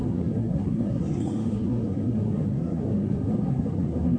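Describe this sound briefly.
Airbus A320's jet engines at takeoff thrust heard from inside the cabin during the takeoff roll: a loud, steady, deep rumble.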